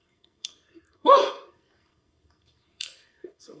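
A woman's single short, loud vocal exhale with falling pitch after a swallow of cold water, about one and a half seconds in, preceded by a small click. A brief breath follows, then speech starts near the end.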